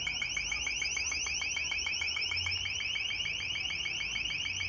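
Long-range acoustic device (military sound cannon) sounding its high-pitched deterrent alarm, a steady run of rapidly repeating rising chirps, played back from a video through computer speakers.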